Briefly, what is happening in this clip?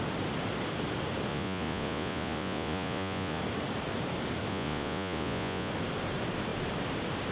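Broad waterfall cascading over rock ledges into whitewater below: a steady, even rush of water that does not change.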